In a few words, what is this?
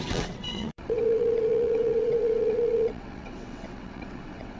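ringback tone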